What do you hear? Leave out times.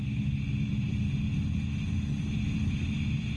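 Bass boat's outboard motor accelerating.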